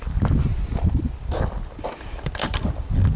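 Footsteps and handling thumps as someone moves around the front of the car, with a sharp click about two and a half seconds in as a soft-top latch on the Alfa Romeo Spider is unhooked.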